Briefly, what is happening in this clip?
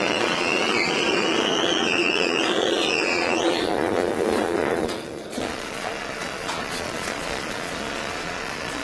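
Automatic cement plastering machine running on its mast.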